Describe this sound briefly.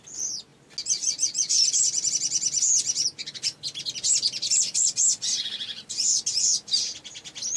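Caged male sunbird singing in long runs of rapid, high-pitched twittering trills, broken by short pauses.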